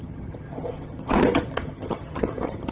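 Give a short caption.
Scissors cutting through packing tape on a cardboard box: scattered scraping, crackling tape and short sharp clicks, with a few louder knocks.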